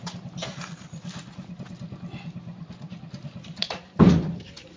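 A steady low hum of an idling engine, with light metal clicks and clinks of tools and engine parts being handled. About four seconds in comes one loud, dull thump.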